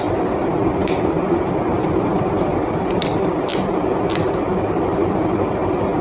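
Squeeze-bottle and wet mouth sounds as chocolate sauce is squeezed onto a peeled banana that is then licked and bitten: about five short sharp clicks and squishes over a steady background hiss.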